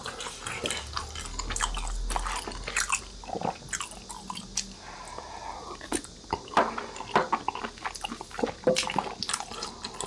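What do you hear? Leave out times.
Close-miked eating sounds: wet chewing, lip smacks and slurps of tteokbokki in its sauce, with clicks of a wooden spoon against the plate.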